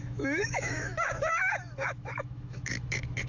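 A person laughing, with high squealing laughs in the first half and short breathy gasps after, over a steady low hum of an idling car heard from inside the cabin.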